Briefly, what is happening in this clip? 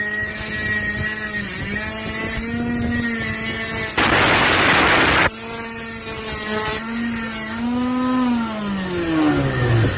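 12 V 775 DC motor spinning an abrasive grinding disc. It runs with a steady whine whose pitch sags whenever steel is pressed against the wheel. Two loud spells of grinding hiss come as the steel bites into the disc.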